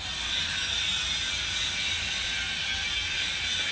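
Steady construction-site machinery noise: a continuous mechanical whir over a low rumble.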